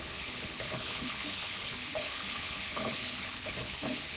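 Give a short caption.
White mushrooms and minced garlic sizzling in butter and olive oil in a pan on high heat. A utensil scrapes and taps the pan now and then as they are stirred.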